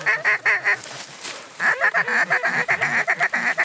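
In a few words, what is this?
duck call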